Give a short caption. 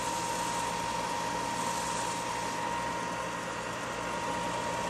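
Bench belt sander running steadily with a high motor whine, and several stretches of louder sanding hiss as the balsa frame of a model airplane's tail surface is pressed onto its coarse 60-grit belt.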